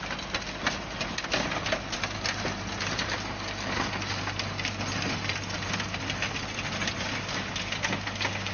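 Tractor's diesel engine running steadily under load while the Mahindra rotavator behind it churns dry soil and weeds, with a constant crackle and clatter from the blades and breaking clods over a low engine hum.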